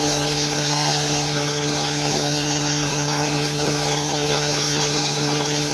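Steady, quiet electrical hum: a constant low drone with evenly spaced overtones over a faint hiss.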